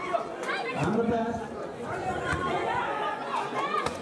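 Spectators and players chattering and shouting over each other at a volleyball game. A few sharp knocks of the ball being hit come through, one at the start and one just before the end.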